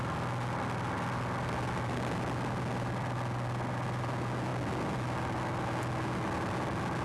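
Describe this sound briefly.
Cessna 170B's six-cylinder Continental engine and propeller at full takeoff power, heard from inside the cabin as a loud, steady drone.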